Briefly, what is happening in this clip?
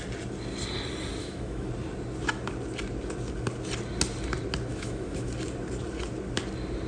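Baseball trading cards handled and slid against one another, with scattered light clicks.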